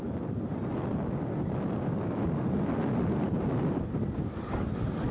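Steel roller coaster train running fast through its track, heard from a rider's seat: a steady low rumble of wheels on the rails mixed with wind buffeting the microphone.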